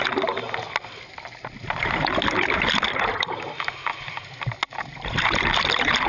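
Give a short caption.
Scuba regulator breathing underwater.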